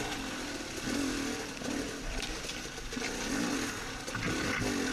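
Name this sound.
dirt bike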